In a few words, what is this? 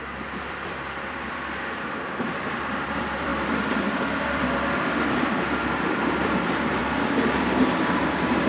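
passenger train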